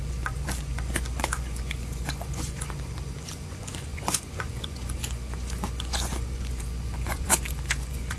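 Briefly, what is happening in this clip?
Miniature schnauzer puppies lapping and licking water from a stainless steel bowl: irregular small wet clicks, a few of them louder.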